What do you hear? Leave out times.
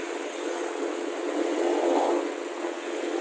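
Street traffic, with a vehicle's engine passing close.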